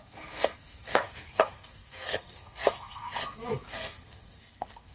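A run of short, sharp knocks with some scraping, roughly two a second, dying away in the last second.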